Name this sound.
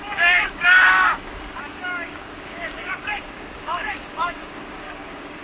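shouting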